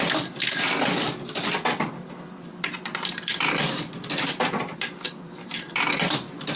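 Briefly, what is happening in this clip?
Coins clinking and rattling through a fruit machine as they are fed in to refill its coin hopper: runs of quick metallic clicks.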